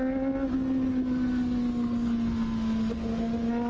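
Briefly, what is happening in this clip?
Motorcycle engine heard from the rider's seat on the move.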